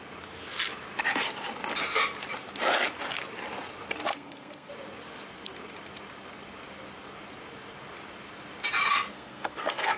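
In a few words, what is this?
fish handling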